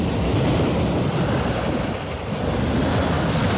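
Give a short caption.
Freight train of autorack cars rolling past close by: the loud, steady noise of steel wheels running on the rails.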